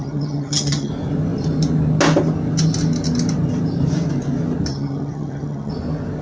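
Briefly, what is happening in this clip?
Kitchen utensils clinking against dishes: a spoon in a bowl and wooden chopsticks stirring food in a metal steamer pot.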